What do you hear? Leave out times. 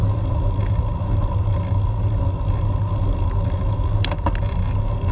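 Steady low rumble of road and wind noise on a bicycle-mounted action camera climbing with a group of road cyclists.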